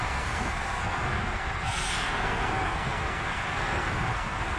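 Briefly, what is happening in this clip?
Wind rushing over the microphone of a camera on a road bike riding in a pack at about 19 mph, with tyre noise on the asphalt: a steady, loud rumble.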